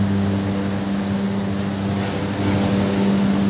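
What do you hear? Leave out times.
Sugarcane crushing and feeding machinery running with a loud, steady, low mechanical hum, with a rushing noise over it.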